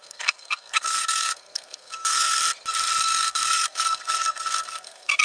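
Pfaff electric sewing machine stitching canvas edge banding: its motor runs in a few stretches of a second or more with a steady high whine, with short clicking bursts before and after the runs.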